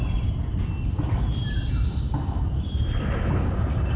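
Insects trilling in a steady high-pitched drone over a constant low rumble, with a few faint short chirps.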